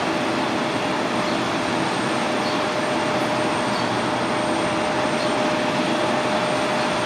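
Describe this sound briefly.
Jet airliner engines running steadily at low power: a constant rushing noise with a steady mid-pitched whine.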